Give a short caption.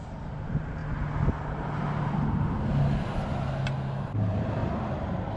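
A motor vehicle engine running with road traffic noise.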